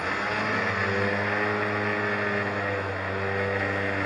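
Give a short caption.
Street go-kart's small engine running steadily under way, with wind and road noise.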